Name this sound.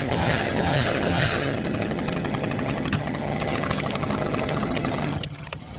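chainsaw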